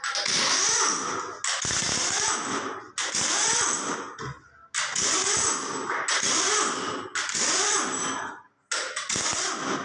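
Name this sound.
impact wrench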